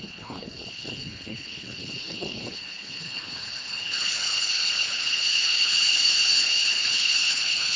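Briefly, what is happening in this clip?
Fighter jet engines running at taxi power: a steady high-pitched whine over low rumbling that swells and fades.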